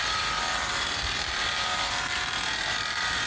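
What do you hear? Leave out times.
Premier One electric sheep-shearing clippers running steadily, with a constant pitched hum, as they cut through a ram's wool.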